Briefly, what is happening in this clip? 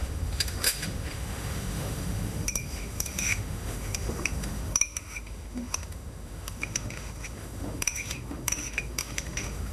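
A spoon clinking and scraping against a small bowl and the rim of a stainless steel pot as fruit pulp is spooned into risotto.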